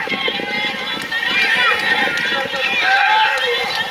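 Several indistinct voices calling out and talking at the trackside, overlapping one another, with the light footfalls of distance runners going past on the track.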